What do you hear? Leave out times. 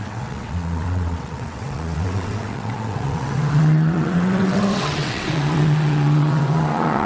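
A motor vehicle's engine passing by.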